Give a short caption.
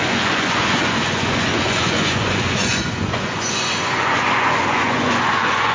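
Freight cars rolling past at close range, their wheels clattering over the rail joints.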